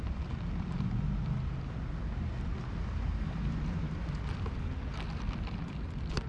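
City street traffic: a steady low rumble of vehicles, with a few sharp clicks in the second half.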